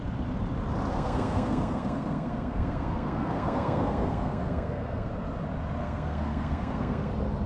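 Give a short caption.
Road traffic.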